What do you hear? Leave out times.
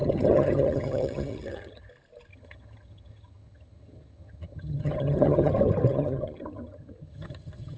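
Scuba diver's exhaled bubbles rushing out of the regulator, heard underwater.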